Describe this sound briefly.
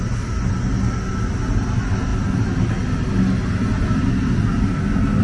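Low rumble of city street traffic, growing steadily louder, with a faint steady engine hum in it.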